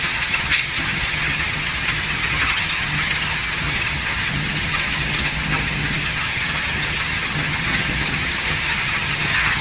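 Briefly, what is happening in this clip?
Heavy thunderstorm rain falling steadily, with frequent sharp clicks of drops striking nearby surfaces.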